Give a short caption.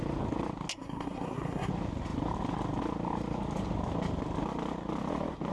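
Kawasaki KX450F's single-cylinder four-stroke dirt bike engine running on a trail ride, its throttle rising and falling, heard from a helmet camera on the rider.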